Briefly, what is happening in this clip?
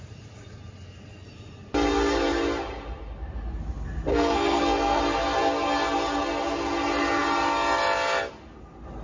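Diesel freight locomotive air horns blowing for grade crossings, several long blasts in a string of edited clips, over the low rumble of the passing train.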